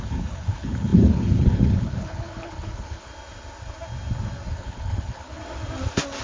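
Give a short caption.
Wind buffeting the microphone in gusts.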